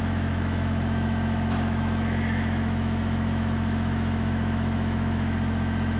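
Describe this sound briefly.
Compact excavator's diesel engine running at a steady speed while it holds a suspended load.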